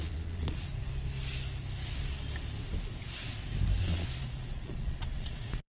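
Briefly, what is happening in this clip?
Inside an SUV's cabin while it reverses: a steady low engine and road rumble, with scattered short knocks and clicks.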